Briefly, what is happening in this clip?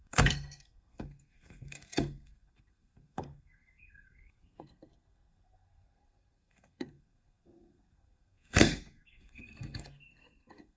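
Knife cutting through the hard chocolate coating and wafer of a filled cone on a plate: a few sharp cracks and knocks.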